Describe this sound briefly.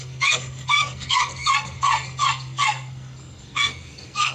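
German Shepherd yelping during mating.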